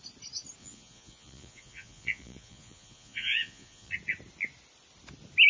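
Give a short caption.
Small songbirds chirping and twittering in short, quick phrases.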